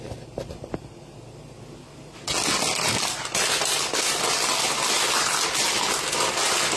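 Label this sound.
plastic packet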